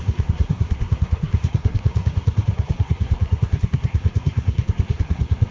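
Outrigger boat's (bangka's) small engine running steadily under way, a rapid, even chugging of about ten beats a second.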